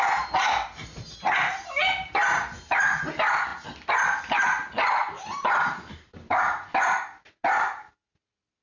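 Small terrier-type dogs barking excitedly in a fast, steady run of sharp barks, about three every two seconds: excited barking at a familiar person arriving. The sound drops out completely for about a second near the end, then the barking starts again.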